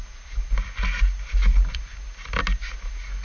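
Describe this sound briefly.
Low, uneven rumble of a red Honda sport quad's engine running at idle or low speed, with a few sharp clicks and knocks.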